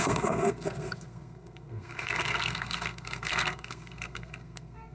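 Handling knocks close to the microphone in the first second, then a clear plastic bag crinkling as it is picked up and held out.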